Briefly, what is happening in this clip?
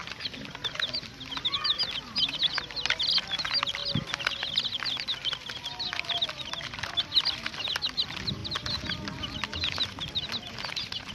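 A basketful of baby chicks peeping continuously, many short high cheeps overlapping.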